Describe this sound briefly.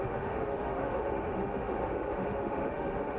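Steady rush of wind and road noise on a GoPro Hero3 riding along on a moving bicycle.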